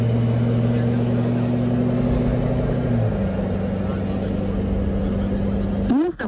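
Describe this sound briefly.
Lifted Ford Super Duty's Power Stroke diesel running under way.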